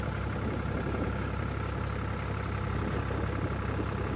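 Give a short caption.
Blue farm tractor's engine running steadily while the tractor drives along a gravel lane, heard from the driver's seat close to the exhaust stack.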